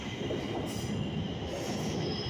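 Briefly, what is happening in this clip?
Stockholm metro C20 train pulling into the station, its rumble on the rails growing steadily louder as it approaches.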